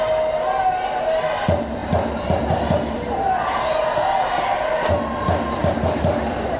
Windsor Lancers Women's basketball home opener at the St. Denis center. I put my camera down and walked away. I think the sound really brings in the atmosphere of the game